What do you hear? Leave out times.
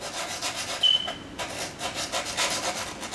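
Rapid scraping strokes rubbed along the edge of a skateboard deck's grip tape to smooth the edge.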